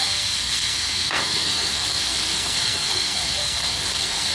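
White wine sizzling steadily as it boils off in a hot skillet of sautéed mushrooms, onions and mahi-mahi, being reduced after deglazing, with a single sharp clack about a second in.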